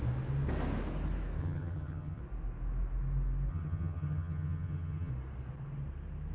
Schönebeck, Essen, Deutschland - essen, heissener str, train bridge
Unter einer Eisenbahnbrücke. Der Klang von vorbeifahrenden Fahrzeugen und Fahrradfahrern auf der Straße und darüber hinweg fahrenden Zügen.
Under a railway bridge. The sound of passing by street traffic and the sound of the trains passing the bridge.
Projekt - Stadtklang//: Hörorte - topographic field recordings and social ambiences
Essen, Germany, 14 May 2014